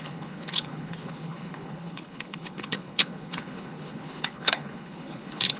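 Scattered light metal clicks and taps as the bolts of a car engine's thermostat housing are threaded in and snugged with a small wrench, a few ticks at a time with short pauses between.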